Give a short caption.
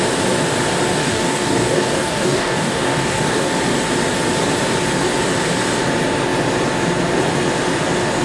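Mori ZT1000Y CNC lathe running with a steady machine hum and a few held tones.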